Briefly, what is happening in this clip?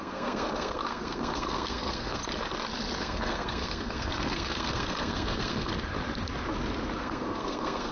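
Cube Stereo Hybrid 140 TM e-mountain bike riding fast down a rough dirt trail: continuous wind buffeting on the microphone and tyre rumble, with frequent knocks and rattles from the bike over bumps.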